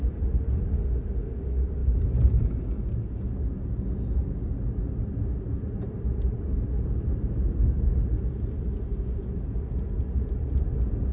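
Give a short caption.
Cabin noise of a car on the move: a steady low rumble of road and engine.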